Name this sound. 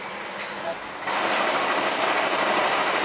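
mesh machine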